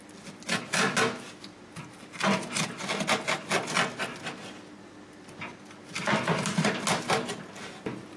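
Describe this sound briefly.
Kitchen knife cutting and scraping excess skin and scales off a tuna collar on a wooden cutting board.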